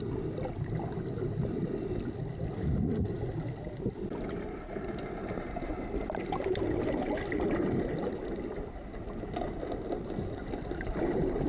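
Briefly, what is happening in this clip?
Underwater sound through a camera's waterproof housing: a steady low rush of water.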